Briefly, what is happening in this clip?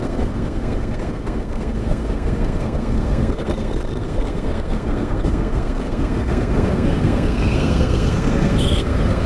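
Riding a motorcycle in traffic: steady rush of wind on the microphone with the engine running underneath.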